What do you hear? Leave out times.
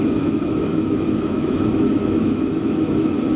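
Hand hammer striking a slitting chisel into a hot steel bar on an anvil: a few scattered blows.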